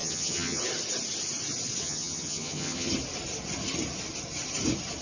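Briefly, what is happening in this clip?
Snack packaging machinery running.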